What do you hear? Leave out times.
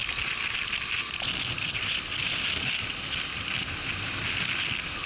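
Riding noise of a Honda Super Cub 50 moving along a wet road.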